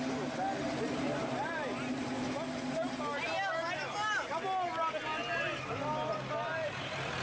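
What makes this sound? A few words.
car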